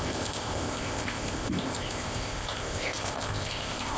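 Eating by hand: soft wet chewing and small mouth clicks as soft khichuri (rice and lentils) is eaten, with fingers squelching the moist mix on steel plates, and a short low hum from one eater about one and a half seconds in.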